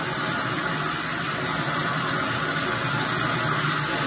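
Bathroom sink faucet running steadily into the basin.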